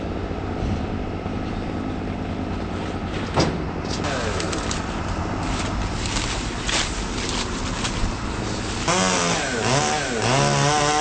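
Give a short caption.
An engine running steadily, with a few sharp knocks.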